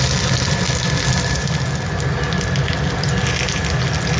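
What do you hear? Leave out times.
Breadcrumb-coated potato cutlets shallow-frying in hot oil in a cast-iron skillet: steady sizzling, dotted with small crackles and pops, over a steady low hum.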